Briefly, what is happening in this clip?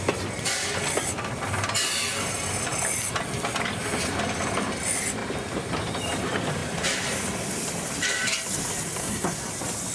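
Two steam tram locomotives working a train past: hissing steam from near the cylinders.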